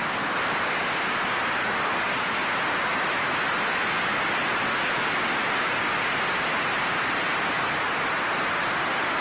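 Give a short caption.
Loud, steady rushing noise of the airstream and propeller heard from a camera mounted on an FPV Raptor radio-controlled plane in flight.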